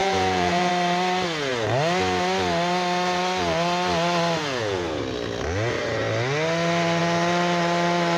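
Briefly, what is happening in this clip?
Two-stroke chainsaw carving into wood.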